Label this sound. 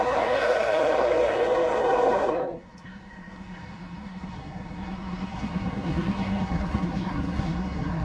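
freight train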